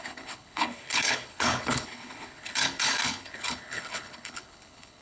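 Marking out a part on sheet metal: short scratchy marker strokes, and light clicks and rubs as a metal square is set and slid on the sheet, in uneven bursts that die away near the end.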